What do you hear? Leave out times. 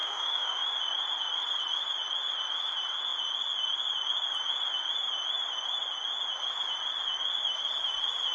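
Security alarm sounding one continuous high-pitched tone that warbles rapidly up and down without a break, over a steady background hiss.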